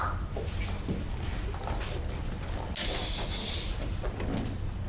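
Room noise from a waiting audience and young string players: faint shuffling and rustling over a steady low hum, with one sharp click about three seconds in, followed by a short hiss.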